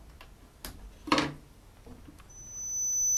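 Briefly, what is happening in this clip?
Small clicks of oscilloscope knobs and switches being turned.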